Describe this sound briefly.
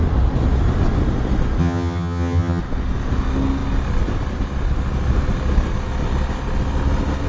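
BMW R 1250 GS boxer-twin engine running on the move, with steady wind rush on the microphone.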